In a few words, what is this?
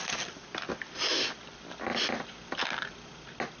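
plastic bag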